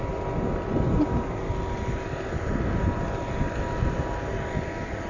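Steady outdoor rumbling noise, dense and low, that swells gently around the middle and eases off again.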